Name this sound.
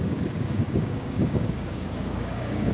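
wind noise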